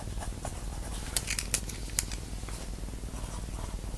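A pen writing on squared paper: light scratching strokes with short pauses between them.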